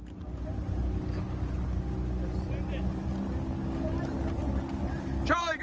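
A coaching launch's outboard motor running steadily underway, a low droning hum with water and wind noise, fading in at the start. A man's voice starts calling out loudly near the end.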